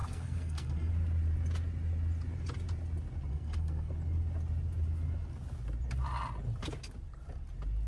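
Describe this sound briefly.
Jeep engine running at low revs with scattered knocks and clicks.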